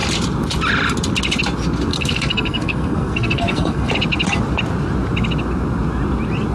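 Red-cockaded woodpeckers giving short, rapid chattering calls several times, over a low steady rumble. There are a couple of sharp knocks, one about a second in and a louder one about halfway through.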